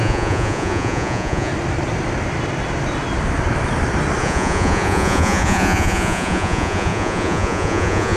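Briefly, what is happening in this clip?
City street traffic: vehicle engines running steadily.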